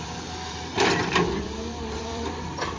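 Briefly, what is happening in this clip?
Caterpillar 320 hydraulic excavator working: its diesel engine drones steadily under a hydraulic whine that shifts a little in pitch as the arm moves. About five sharp cracks and knocks break through as the bucket pushes over brush and small trees.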